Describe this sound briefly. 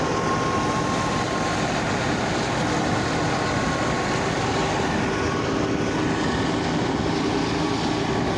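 Tractor-driven wheat thresher running steadily while wheat is fed into it: a constant mechanical din from the tractor engine and the belt-driven threshing drum.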